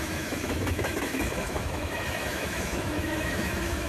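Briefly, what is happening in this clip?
Freight train tank cars rolling past close by: a steady rumble and rattle of steel wheels on the rails.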